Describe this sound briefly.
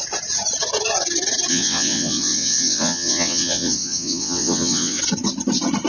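A graphite drawing tool rubbing on paper in many quick, short shading strokes, a faint continuous scratchy sound.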